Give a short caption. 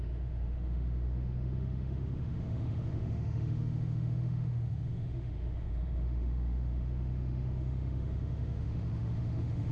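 Diesel engine of a semi-truck heard from inside the cab as the truck pulls back onto the highway and picks up speed. The low engine drone drops and comes back several times as the driver works up through the gears.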